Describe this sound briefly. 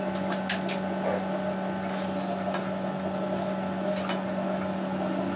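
Steady low electrical hum, under the faint scratching of a graphite pencil shading on paper, with a few light ticks.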